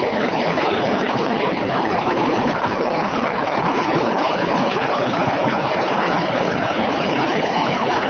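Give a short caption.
Steady rush of airflow mixed with the engine and propeller noise of a Beechcraft S35 Bonanza in flight, heard through a camera mounted outside on the wing.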